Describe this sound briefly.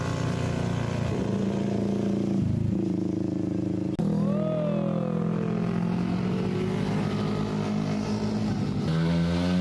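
Motorcycles and scooters passing through a bend one after another, their engines changing pitch as they slow for the curve and accelerate out of it.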